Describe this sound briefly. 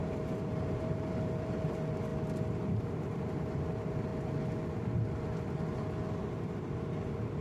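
Steady road rumble from inside a moving vehicle.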